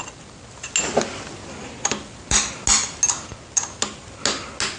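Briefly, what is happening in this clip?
Quick bursts of sharp hammer taps on steel, a few blows at a time with short pauses, as a hammer drives a 32 mm socket and a chisel to seat a speedy sleeve and front crankshaft seal on an engine's crank nose.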